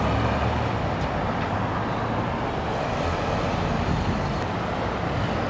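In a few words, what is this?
traffic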